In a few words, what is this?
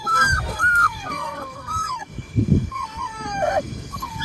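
puppy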